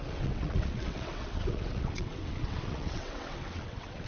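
Wind rumbling steadily on the microphone over water lapping, with one short click about two seconds in.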